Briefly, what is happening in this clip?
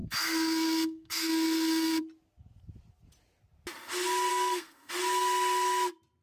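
A steam whistle blown on compressed air: four short blasts in two pairs, each one steady, fairly low note with a loud rushing hiss. A low rumble comes before the first blast.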